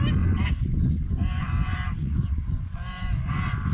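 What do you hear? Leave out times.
A flock of white domestic ducks calling again and again, short nasal honking calls coming one after another over a steady low rumble.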